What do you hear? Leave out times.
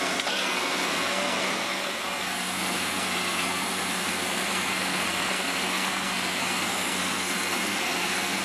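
Cat 550 wheeled forestry harvester running up close, a steady mechanical din from its engine and hydraulics.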